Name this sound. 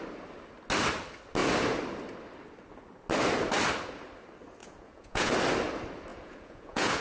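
fireworks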